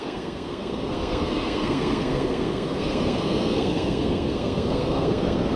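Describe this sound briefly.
Ocean surf breaking and washing up on a sandy beach, a steady rush of water, with wind blowing across the microphone.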